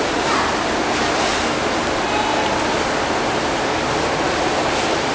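Steady rushing, water-like noise of aquarium aeration and filtration, bubbling water running without change; it drops out for an instant at an edit cut just after the start.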